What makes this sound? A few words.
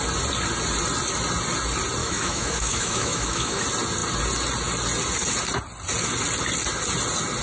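leaf rustling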